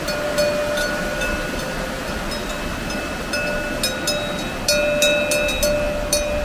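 A cowbell on a grazing cow's collar clanking as the cow moves its head, a few scattered strikes at first and then several quick clanks a second from about halfway through, each ringing on. A mountain stream rushes steadily behind.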